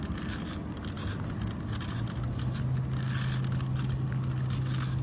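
Measuring wheel rattling and clicking as it is rolled over rough, bumpy ground. A steady low engine hum comes in about two seconds in.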